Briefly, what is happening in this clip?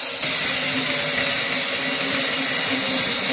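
Angle grinder with a thin cut-off disc cutting through a galvanized steel square tube.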